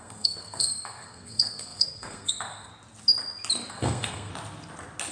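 Table tennis rally: the celluloid ball clicking sharply off the rackets and the table in quick, irregular succession, each hit ringing briefly in the gym hall, with a heavier thud about four seconds in.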